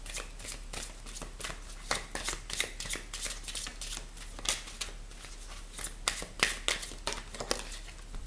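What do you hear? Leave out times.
A deck of oracle cards being shuffled overhand by hand, giving a long run of quick, irregular papery clicks.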